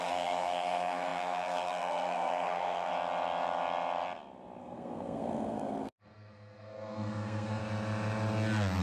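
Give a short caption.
Tuned 200cc Yamaha Mio drag scooters at full throttle.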